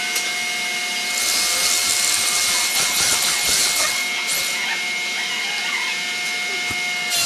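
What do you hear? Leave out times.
Corded electric drill with a large flat-bottomed boring bit cutting hinge-cup recesses into a pine panel: a steady motor whine with the scraping hiss of the bit shaving wood, the pitch sagging and recovering as the bit bites.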